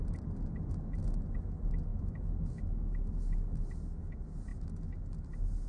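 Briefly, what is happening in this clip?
Inside a car on the move.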